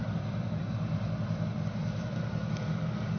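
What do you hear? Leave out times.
John Deere combine harvester running during soybean harvest: a steady diesel engine drone with a deep hum, growing slightly louder as it comes nearer.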